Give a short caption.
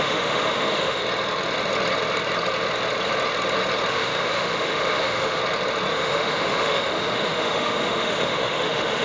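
Massey Ferguson 2705 tractor's six-cylinder diesel engine idling steadily.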